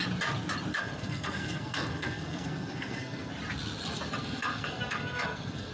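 Steel ladle and plates clinking and knocking against a large steel pot of chickpea curry, in a string of sharp clinks, some of them ringing briefly, over a steady hum of street traffic.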